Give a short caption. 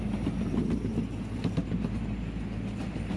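Small park ride train running along its track, heard from aboard: a steady low rumble of the locomotive and wheels, with faint clicks.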